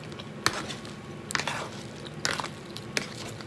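Metal fork scraping and tapping in an aluminium foil pie tin while scooping chicken pot pie: about four short, sharp clicks, roughly one a second.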